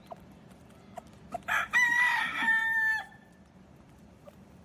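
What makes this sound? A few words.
rooster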